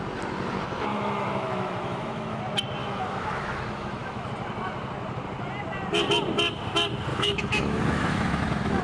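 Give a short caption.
Suzuki motorcycle engine running at low speed among other motorcycles.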